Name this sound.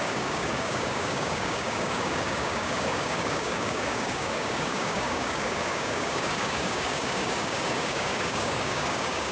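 river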